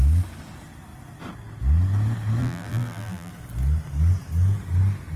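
Off-road 4x4's engine revving under load as it climbs a steep brushy bank. There is a short rev at the start, then a lull, then a longer rev about one and a half seconds in. From about three and a half seconds in it turns into quick repeated surges, about two a second.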